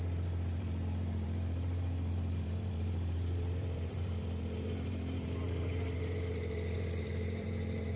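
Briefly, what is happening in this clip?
A loud, steady low drone of a running engine.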